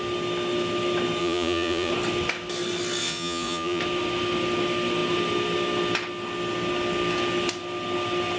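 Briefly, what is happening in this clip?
Table saw running steadily with its blade spinning, ripping 8/4 poplar into frame parts. The hiss of the cut swells as each board is fed through the blade and eases between cuts.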